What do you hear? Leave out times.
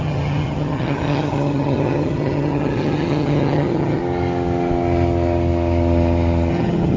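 An engine droning.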